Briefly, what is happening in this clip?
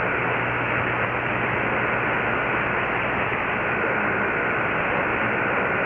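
Shortwave static and hiss from an Icom IC-R8600 receiver tuned to a weak AM broadcast on 15140 kHz, the signal buried in the noise. A steady faint high whistle runs through the hiss.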